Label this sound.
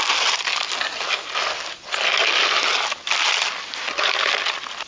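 shovel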